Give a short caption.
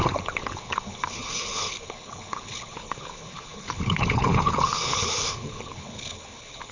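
Scuba diver breathing through a regulator underwater.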